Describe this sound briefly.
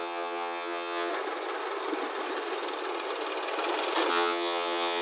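Diesel engines of a JCB backhoe loader and a Massey Ferguson 241 tractor running together, a steady engine noise.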